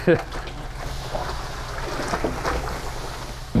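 Malted grain pouring from a sack into a brewery mash tun of wet mash, a steady soft hiss with small irregular flecks, while a wooden paddle stirs it in.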